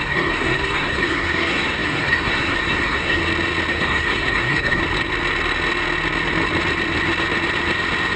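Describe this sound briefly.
Caged racing kart's engine running hard at racing speed, heard loud and close from a camera mounted on the kart. Its pitch stays fairly level throughout.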